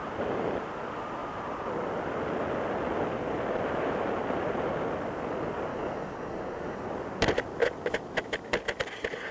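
Rushing air and motor noise heard through the onboard camera of a radio-controlled model plane flying low. Near the end comes a quick run of about ten sharp knocks over two seconds as the plane touches down and skids on the sand, and then the noise cuts off.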